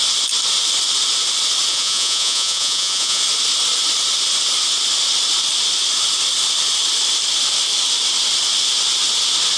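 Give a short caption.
Steady high-pitched hiss of riverbank ambience.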